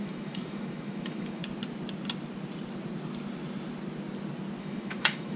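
Small metallic clicks and ticks from tiny lock pins and a slim pick being handled. They are scattered, with a cluster in the second second and one sharper click about five seconds in, over a steady low hum.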